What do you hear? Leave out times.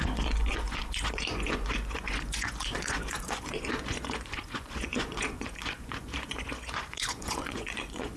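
Close-miked eating of crab: crab shell crunching and cracking and the meat being chewed, in a dense run of small sharp cracks.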